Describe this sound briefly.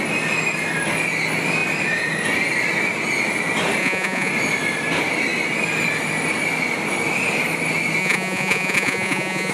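Heyl & Patterson continuous barge unloader running while unloading a grain barge: a loud, steady machinery din with a wavering high squeal over it.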